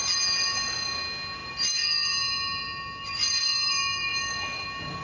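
Altar bell rung three times, about a second and a half apart, each strike ringing on and slowly fading: the bell that marks the elevation of the chalice at the consecration of the Mass.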